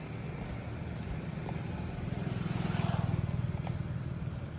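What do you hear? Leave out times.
Road traffic rumbling along the roadside.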